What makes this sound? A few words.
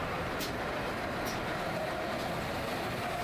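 steam locomotive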